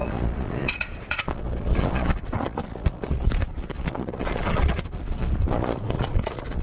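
Steel grow-tent frame poles clanking and rattling as they are handled and pushed together into their connectors: a string of sharp, irregular knocks.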